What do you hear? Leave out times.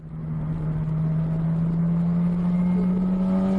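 A motor vehicle engine running and accelerating, its pitch climbing slowly and steadily.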